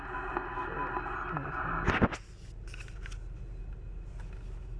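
Low, steady hum of a car interior with a muffled radio-like sound and small clicks over it. About two seconds in comes a loud short clatter, after which the radio-like sound stops and only the low hum remains.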